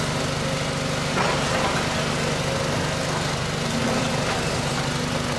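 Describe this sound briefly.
Volvo tracked demolition excavator's diesel engine running steadily under work, with a few short knocks of rubble or steel as it digs into the debris.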